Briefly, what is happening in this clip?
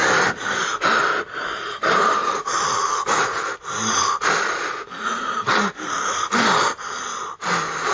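A person breathing in fast, ragged, irregular gasps: frightened breathing.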